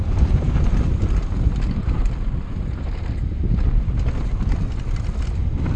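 Mountain bike speeding down a rough dirt downhill trail: wind buffets the microphone while the tyres crunch over the dirt and the bike rattles and knocks over the bumps.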